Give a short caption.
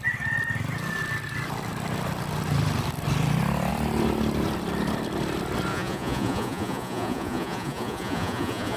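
Steady engine and road noise of a small vehicle riding along a narrow concrete road.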